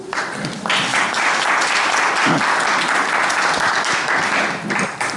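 Audience applauding: many hands clapping for about five seconds, dying away near the end.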